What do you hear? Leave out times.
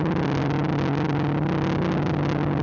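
DJI Phantom quadcopter's motors and propellers buzzing steadily at close range, heard from the camera mounted on the craft, with air rushing past.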